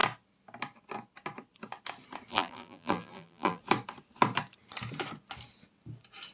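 A screwdriver undoing two small screws on an intercom unit: an irregular run of small clicks and scrapes, several a second, stopping just before the end.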